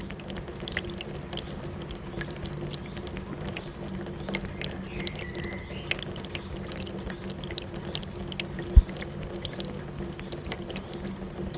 Wojska Polskiego / Mickiewicza - Storm is over, water lasts.
Worm, sunny day. Short, strong storm. House on the corner. Downpour residue dripping from the roof into the gutters.
Zoom h4n fighting his next battle with moisture.